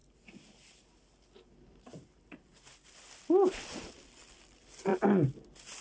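Clear plastic bag of ground ginger rustling faintly as it is handled. Two short, loud vocal outbursts, each rising and falling in pitch, come about halfway through and again a second and a half later, while the ginger is irritating the nose.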